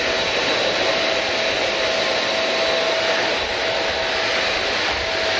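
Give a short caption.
Jet airliner engines running at the airport: a steady rushing noise with a thin, steady whine over it.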